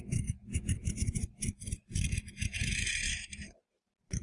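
Pencil scratching on paper as it traces around a block: a quick run of short scratchy strokes, then a steadier scratch. It stops briefly and starts again near the end.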